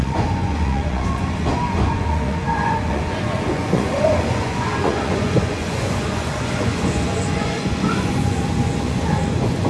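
A train running along the rails, heard from an open-air trolley car: a steady rumble of wheels on track with a few short rail clicks and a faint steady whine.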